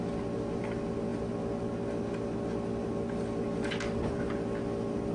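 Steady room hum made of several held tones, with a short paper rustle about three and a half seconds in as a sheet of sermon notes is handled at the pulpit.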